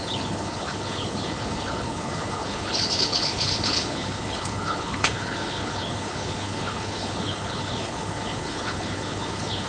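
Many short, high chirps throughout, as of small birds, with a brief rapid rattle about three seconds in that is the loudest sound, followed by two sharp ticks a little over a second later. A faint steady hum runs underneath.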